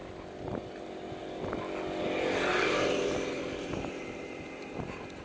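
A motor vehicle passing close by, its engine noise swelling to a peak about two and a half seconds in and then fading. Scattered knocks and rattles from the bicycle riding along the path run underneath.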